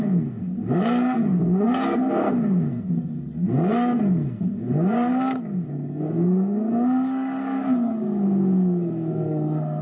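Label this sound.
car engine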